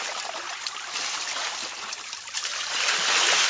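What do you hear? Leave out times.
Water trickling and pouring, swelling louder now and then.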